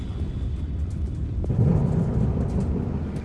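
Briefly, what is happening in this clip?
Inside a moving car: steady engine and road rumble from driving.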